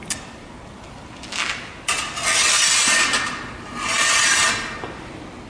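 Steel saber blades meeting and sliding along each other in a bind during a thrust: a light click, then scraping swells about a second long, and another click near the end.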